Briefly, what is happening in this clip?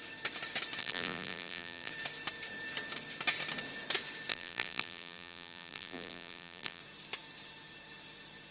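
Optical color sorter running on dried chili peppers: irregular sharp clicks and taps from its air-jet ejector valves and pods striking the metal chute, over a steady machine hum with a thin high whine.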